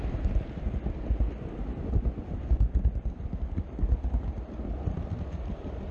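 HO scale model train running along the track, heard from a camera riding on it: a steady rumble of wheels on rail with irregular knocks and jolts, heaviest about two to four seconds in.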